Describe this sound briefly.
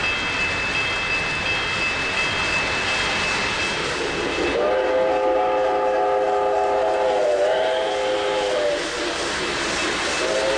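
O-gauge model train rolling along three-rail track, a steady running rumble with a thin high whine.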